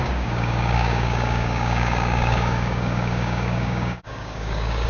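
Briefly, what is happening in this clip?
Tractor diesel engines pulling hard under heavy load, hauling a loaded sand trolley through soft sand with the front wheels lifting. First a Sonalika DI 745 III.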